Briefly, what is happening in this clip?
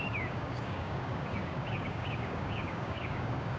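Open-air background hiss with a small bird chirping faintly.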